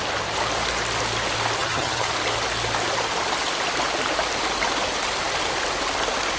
Zhong Lu Keng River, 桃米里, Puli Township - sound of streams
Streams, The sound of water streams
Zoom H2n Spatial audio